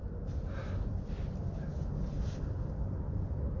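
Steady low wind rumble on the microphone. From about half a second to two and a half seconds in there is faint rustling as gloved fingers crumble wet mud off a small coin.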